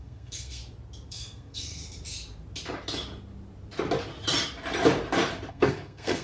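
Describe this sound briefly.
Small parts and plastic being handled during a computer build: irregular rustles, scrapes and light clatter.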